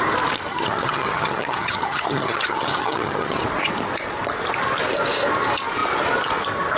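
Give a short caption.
Close-miked chewing and slurping of chewy, saucy spicy noodles, with many quick wet mouth clicks and smacks.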